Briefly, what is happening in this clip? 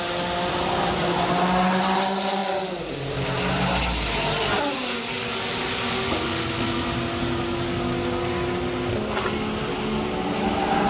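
Sports race cars passing one after another, their engines rising and falling in pitch again and again as they accelerate and shift gears.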